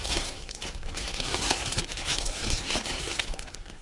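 Paper wrapping and a clear plastic bag crinkling and rustling as they are pulled off a boxed basketball, a continuous crackly rustle.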